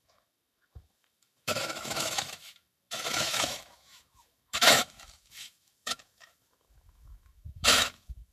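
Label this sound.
scraping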